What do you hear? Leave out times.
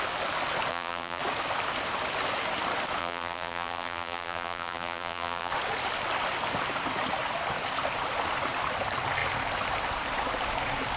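Steady sound of running water at an even level, with a few faint clicks scattered through it.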